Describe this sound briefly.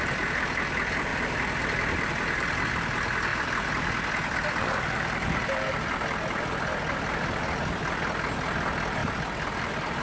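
Vehicle engine idling steadily, a constant hum with hiss.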